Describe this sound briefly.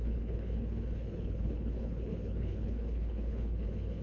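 Avro Anson's twin radial piston engines running steadily: a low, even drone that doesn't change.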